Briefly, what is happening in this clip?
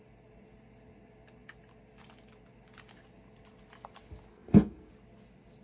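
Knocks and clacks from a NOCO GB40 jump starter and its plastic battery clamps as they are handled and set down on a cloth-covered table, with soft rustling between them.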